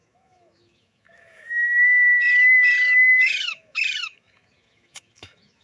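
Alexandrine parakeet giving five harsh screeches in quick succession, over a steady whistled note held for about two seconds. Two faint clicks near the end.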